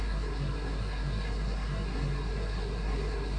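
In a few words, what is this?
mains hum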